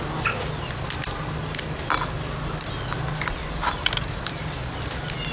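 Scattered sharp clicks and cracks of parrot crab shells being pulled apart by hand, with a faint steady hum underneath.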